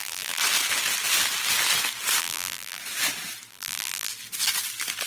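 Plastic bubble wrap crinkling and rustling in irregular bursts as hands handle a wrapped item, with a short lull about three and a half seconds in.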